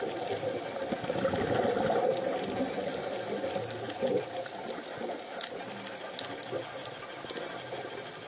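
Muffled underwater bubbling from a scuba diver's exhaled breath, loudest about one and a half seconds in, over a faint steady hum, with scattered faint clicks later on.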